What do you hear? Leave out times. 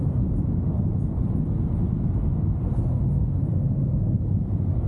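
2023 Chevrolet Camaro SS driving at a steady pace, its 6.2-litre V8 and tyres making a steady low noise with no change in pitch.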